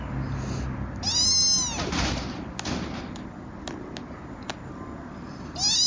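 A young kitten mewing twice, two short high-pitched calls that each rise and fall in pitch, the first about a second in and the second near the end.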